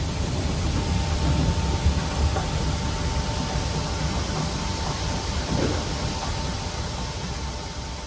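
Barley pouring from a tipping trailer into a concrete grain pit: a steady rushing hiss of grain over a low machine rumble, with a faint steady whine from about a second in. The sound fades away over the last couple of seconds.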